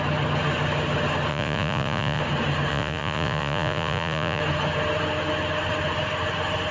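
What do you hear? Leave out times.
Tractor-driven Jangir paddy thresher running steadily, a constant mechanical hum and rattle from the machine and the tractor engine.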